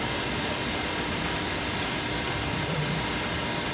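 Multi-spindle CNC router running: a loud, even rushing noise with several steady whining tones held at fixed pitches.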